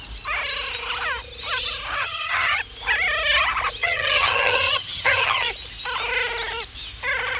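Wolf cubs whimpering: a run of short, high, wavering whines, about one a second.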